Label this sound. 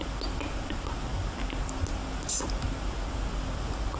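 clicks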